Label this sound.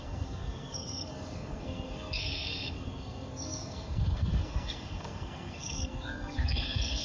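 bird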